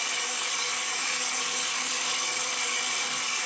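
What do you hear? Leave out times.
Electric countertop blender running steadily as it blends mango lassi made with mango, yogurt, milk and ice.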